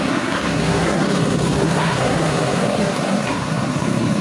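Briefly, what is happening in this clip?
A motor engine running and passing by.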